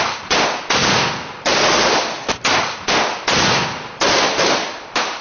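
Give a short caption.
Gunfire in a shootout.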